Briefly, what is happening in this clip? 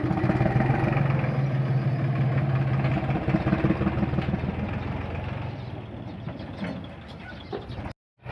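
Deutz-Fahr Agrolux 50 tractor's diesel engine running steadily under load while dragging a rear blade through dry soil.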